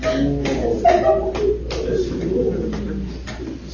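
Low, indistinct voices of people speaking quietly in a room, with no clear words.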